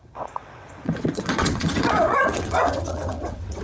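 Dog whining and yipping at a sliding glass door, a few short high calls that bend in pitch, the loudest about two and a half seconds in; it is eager to be let outside.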